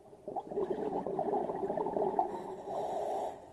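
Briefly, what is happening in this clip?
Scuba diver breathing through a regulator.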